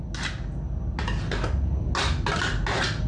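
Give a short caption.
A spoon clinking and scraping against dishes in short, irregular strokes as caramel pudding is spooned onto whipped cream in a glass bowl.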